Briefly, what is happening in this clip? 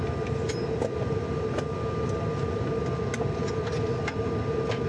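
Steady air-conditioning hum in the cabin of a Bombardier CRJ700 regional jet parked with its engines not yet started, with a thin steady whine over it and a few faint clicks.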